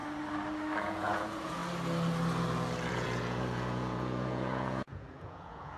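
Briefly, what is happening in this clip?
Sports car engines accelerating past on a race track, the engine notes rising and falling with each pass.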